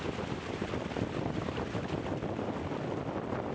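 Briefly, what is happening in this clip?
Loud, steady wind noise on the microphone over the rush and splash of water along the hull of a Weta trimaran sailing fast.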